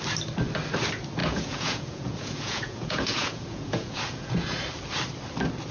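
A sponge pressed onto wet paper pulp on a screen to push the water out: faint, irregular soft handling sounds and small knocks.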